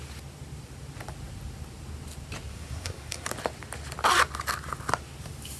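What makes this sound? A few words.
rustling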